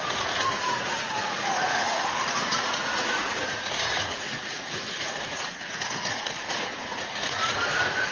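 Wailing police-style siren, its pitch sliding slowly down and back up and rising again near the end, over a dense steady hiss with scattered clicks.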